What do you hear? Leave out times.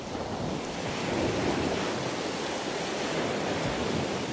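Ocean waves washing in a steady rush that swells and eases slowly.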